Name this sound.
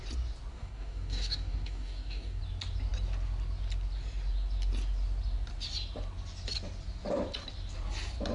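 spoon and pan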